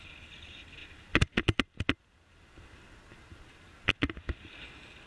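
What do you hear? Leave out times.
Bicycle and its mounted camera rattling over bumps in the road surface.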